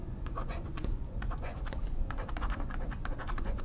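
A stylus writing on a tablet surface: light scratches and quick runs of small clicks as figures are handwritten.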